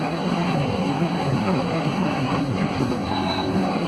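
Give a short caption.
Scania DC9 five-cylinder diesel of a city bus heard from inside the passenger cabin while under way: a steady, loud rumble mixed with rolling and body noise.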